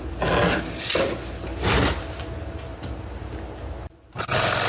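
A few soft rustles as a paper-covered wood workpiece is handled, then, after a brief cut, a scroll saw running steadily near the end.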